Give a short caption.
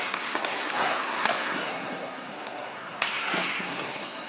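Ice hockey shooting drill: a few sharp cracks of a stick striking a puck and the puck hitting a goalie's pads, among stretches of skate blades scraping and hissing across the ice.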